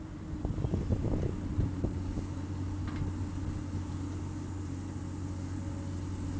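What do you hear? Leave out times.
Komatsu PC200 hydraulic excavator's diesel engine running steadily through its work cycle.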